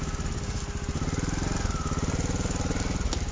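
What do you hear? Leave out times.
Trials motorcycle engine running steadily at low revs, with scattered sharp clicks and crunches of stones and brush under the bike.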